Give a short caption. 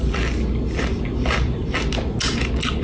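A person chewing a mouthful of crunchy Special K cereal with dried strawberries close to the microphone.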